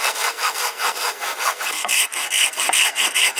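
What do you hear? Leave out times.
A stream flowing.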